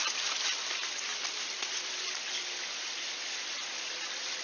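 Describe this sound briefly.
Footsteps crunching on gravel and a paper sack of cement set down on crushed rock.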